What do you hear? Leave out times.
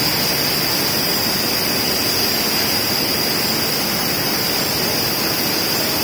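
Steady, loud hiss of an industrial humidification system's spray nozzles misting from overhead lines, blended with the constant din of running factory machinery and air conditioning, with a thin high whistle running through it.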